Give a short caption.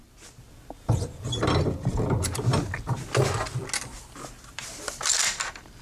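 Knocks, clicks and rattles of an M1A rifle being picked up off a workbench and handled.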